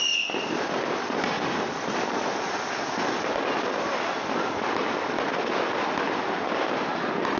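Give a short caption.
Fireworks crackling and popping without a break.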